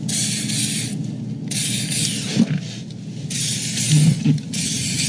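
WD-40 aerosol can spraying onto garage door hinges in four short hissing bursts, each about a second long.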